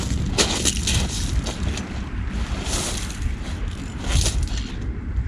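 Wind buffeting the microphone as a steady low rumble, with a few short hissing scuffs, about three over the stretch, from footsteps and handling on the shingle beach.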